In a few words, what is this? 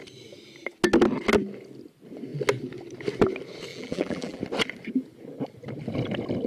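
exhaled bubbles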